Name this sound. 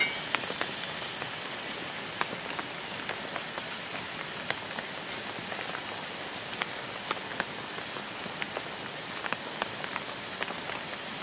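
rain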